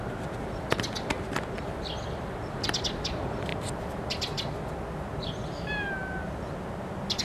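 A black-and-white cat gives one short, slightly falling meow about five and a half seconds in. Faint clusters of brief sharp high clicks come and go around it, the loudest about half a second in.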